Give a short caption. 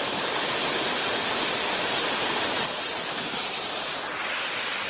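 Small waterfall splashing down a rock face into a pool: a steady rush of falling water.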